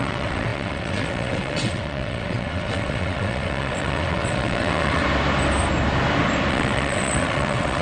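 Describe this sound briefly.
Steady machinery noise from the Volvo truck and the low-loader trailer's winches as the tram is winched down off the trailer.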